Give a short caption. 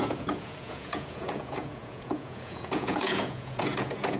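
Scattered clicks, taps and rubbing of metal and plastic parts being handled by gloved hands as a new shaft seal is fitted on a washing machine's spin-dryer motor assembly. Half a dozen knocks stand out among the quieter handling noise.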